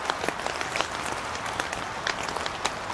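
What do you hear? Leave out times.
Steady heavy rain falling, a dense hiss of countless fine drop ticks.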